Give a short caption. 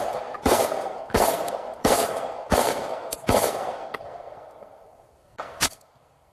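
Repeated 9mm pistol shots, each a sharp crack that trails off briefly.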